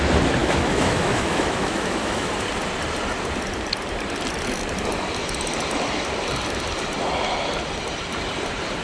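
Sea water washing against shoreline rocks, a steady rush of surf, with one small click about four seconds in.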